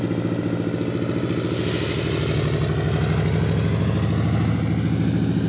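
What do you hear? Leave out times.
Cessna T207's turbocharged six-cylinder piston engine and propeller running at power as the plane rolls past along a dirt strip.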